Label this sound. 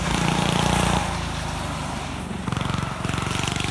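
tractor engine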